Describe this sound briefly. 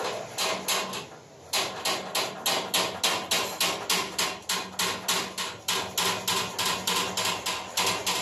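Hammering.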